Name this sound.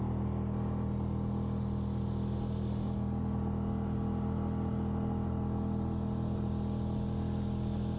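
outboard motor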